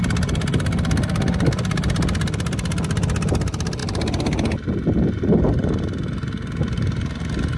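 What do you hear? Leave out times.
Two-wheel walking tractors' single-cylinder diesel engines running under load while hauling trailers of rice sacks through deep mud.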